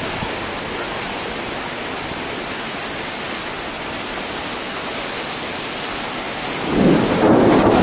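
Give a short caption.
Thunder from a sudden summer thunderstorm: a steady background hiss.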